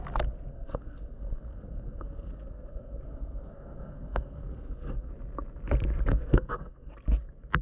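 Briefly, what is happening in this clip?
Steady low rumble of the sea and wind on the microphone.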